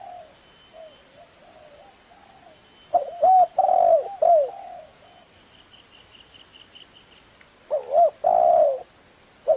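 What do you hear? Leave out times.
Spotted dove (tekukur, blorok or leopard colour variety) cooing in repeated short phrases.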